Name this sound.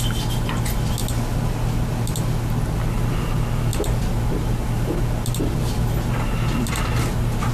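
computer mouse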